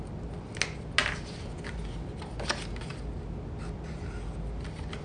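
A small piece of cardstock handled while its edges are inked with a marker pen: four short taps and paper rustles, the loudest right at the start, over a faint steady hum.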